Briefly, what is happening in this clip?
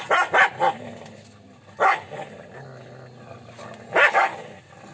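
Dogs barking aggressively: about a dozen sharp barks, singly and in quick pairs, with a low steady growl between the barks.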